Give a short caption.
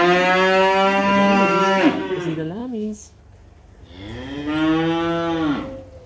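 Cattle mooing.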